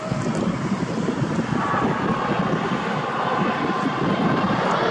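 Airbus A380's four Rolls-Royce Trent 900 jet engines on final approach, a loud steady rumble. A thin whine comes in about two seconds in, and the sound grows slightly louder near the end.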